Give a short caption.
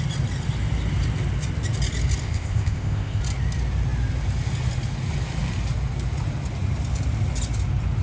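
Steady low rumble of idling road vehicle engines, with scattered faint clicks and ticks over it.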